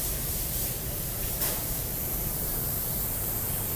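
Steady background hiss of room noise, with one brief click about one and a half seconds in.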